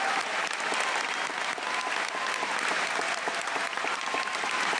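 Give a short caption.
Large crowd applauding steadily, with a few voices cheering over the clapping.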